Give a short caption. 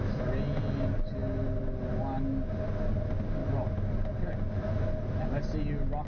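Steady rush of airflow in the cockpit of a Schleicher ASK 21 training glider in flight at about 55 knots, with a constant thin whistle running through it.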